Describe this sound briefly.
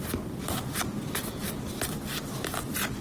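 Baseball trading cards being flipped through one at a time.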